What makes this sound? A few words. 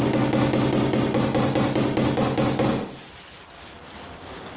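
body hammer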